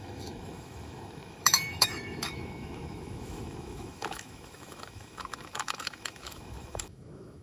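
Hard objects clinking together: three sharp, ringing clinks close together about one and a half seconds in, then a scatter of lighter clicks and taps, over a steady low background noise that drops away abruptly near the end.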